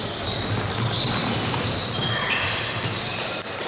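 Indoor basketball play: a basketball bouncing on the court and sneakers giving short high squeaks on the hardwood, over the steady noise of the hall. A few sharp knocks come near the end.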